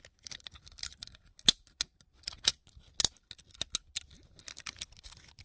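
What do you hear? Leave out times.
Metal rattling: irregular runs of sharp clicks and clinks.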